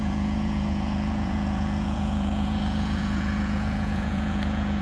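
An engine running steadily at a constant speed: an even drone with a fast, regular pulse underneath.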